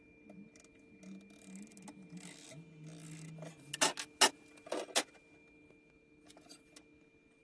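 Hand tools being handled on a wooden workbench: three sharp clicks and knocks, like a steel rule being picked up and set down, about four to five seconds in, with a few fainter ticks later.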